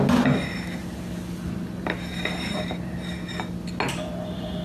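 Brief handling clatter, then a few faint clicks and one sharp tap about four seconds in: an upturned glass mason jar being held and shifted on a ceramic plate, over a faint steady hum.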